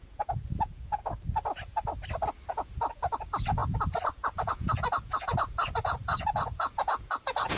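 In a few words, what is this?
partridge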